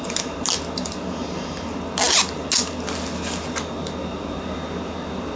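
Hands handling small plastic parts and tape: a few light clicks and knocks about half a second in, a short scraping rustle just under two and a half seconds in, then more clicks and fainter taps.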